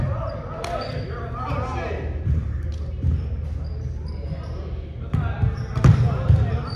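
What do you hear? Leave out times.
Indoor volleyball being played on a hardwood gym court: sharp slaps of the ball being hit and thuds as it bounces, repeated through the rallies, with players' indistinct voices calling out, all echoing in the large hall.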